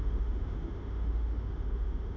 One of a series I recorded for use in videao soundtacks.